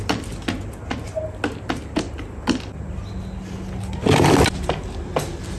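Pigeons pecking at bait on a hard tiled floor: a run of irregular sharp taps, two to four a second. One loud, brief rush of noise lasting about half a second comes a little after four seconds in.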